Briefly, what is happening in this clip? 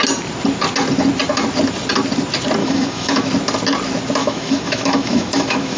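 Hand socket ratchet clicking in quick runs of ticks as the lawn mower blade's mounting bolt is run down into the blade adapter, with small metal clinks from the blade being handled.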